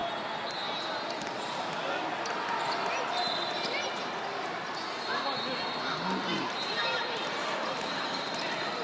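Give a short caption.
A basketball being dribbled on a hard court, over a steady din of voices in a large echoing hall, with short high squeaks now and then.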